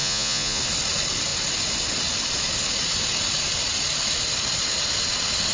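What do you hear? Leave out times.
Handheld 3 kW fiber laser welder running a weld on 5 mm stainless steel plate: a steady, high hiss with no breaks.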